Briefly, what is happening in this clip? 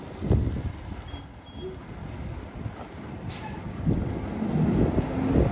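Freightliner garbage truck's diesel engine running as the truck creeps forward.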